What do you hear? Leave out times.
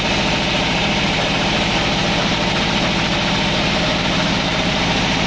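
An engine running steadily at an even speed, with no change in pitch or loudness.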